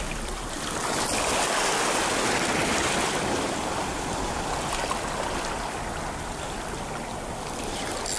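Small waves washing over a rock jetty, with one louder surge about one and a half seconds in.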